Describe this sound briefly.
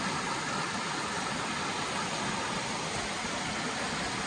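Steady rush of flowing water, an even hiss with no change in level.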